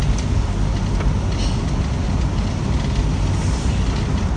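Steady low rumble of a car driving, engine and road noise heard from inside the cabin.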